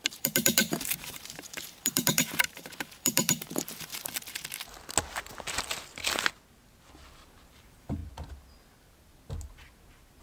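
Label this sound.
knife on wood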